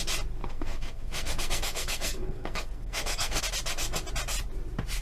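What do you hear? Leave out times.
Micro-fine foam-backed sanding pad rubbed in small circles over a polymer clay piece, in quick, even scratchy strokes with several short pauses.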